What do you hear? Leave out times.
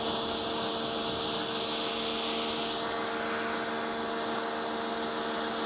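Motoyama 650 W electric high-pressure washer running under load: a steady motor hum with the hiss of the water jet spraying onto the scooter and the wet ground.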